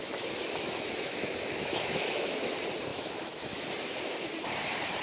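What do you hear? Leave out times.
Steady wash of sea surf breaking on the beach.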